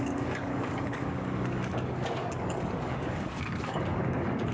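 Wind rumbling on a body-worn microphone while walking, with footsteps and gear clicking through it. A steady low hum fades out about two seconds in.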